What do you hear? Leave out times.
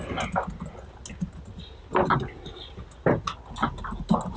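Typing on a laptop keyboard: irregular clicks and taps in short clusters, with brief pauses between them.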